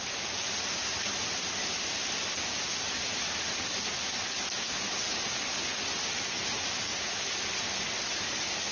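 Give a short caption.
Heavy rain falling steadily: a dense, even hiss flecked with small splats of nearby drops.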